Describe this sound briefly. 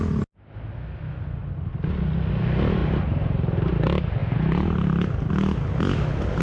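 Racing quad (ATV) engines running hard over rough ground, with clatter and scraping from the machines and terrain.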